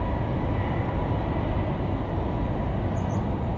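Boeing C-17 Globemaster III's four Pratt & Whitney F117 turbofans running at taxi power: a steady rumble with an even, unchanging whine over it as the jet rolls along the taxiway.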